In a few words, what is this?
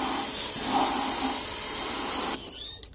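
pressure washer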